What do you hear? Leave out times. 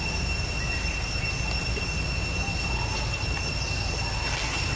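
Steady, high insect drone: one unbroken tone with a fainter one above it, over a low rumble of outdoor background noise.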